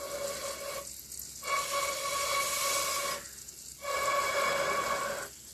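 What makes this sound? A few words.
frying food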